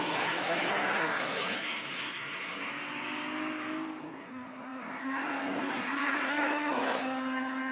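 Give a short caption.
A six-cylinder sports car's exhaust note under hard acceleration on a race track.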